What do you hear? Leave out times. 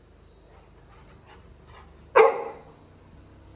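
Young Labrador retriever barking in repeated bursts of sharp barks, with a few high whines, at a closed gate: separation distress at being left behind by his companion.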